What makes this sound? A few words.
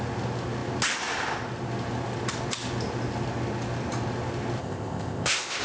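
rifle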